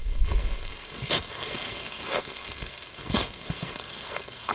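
A hand tool digging into packed snow: four short crunching strokes, about a second apart.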